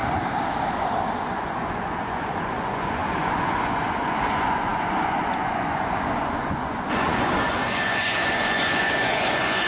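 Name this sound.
jet engine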